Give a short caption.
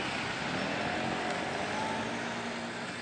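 Tram running along the track.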